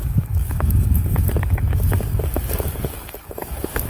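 Footsteps crunching through dry grass and brush, with many small sharp crackles and snaps, over a low rumble that dies away about three seconds in.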